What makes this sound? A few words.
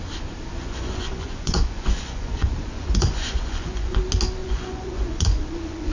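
computer mouse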